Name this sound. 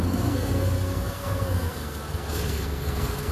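boat engine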